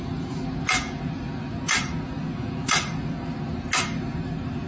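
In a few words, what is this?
ticking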